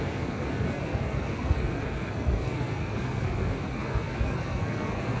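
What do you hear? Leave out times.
Ocean surf washing onto the beach, a steady rushing noise.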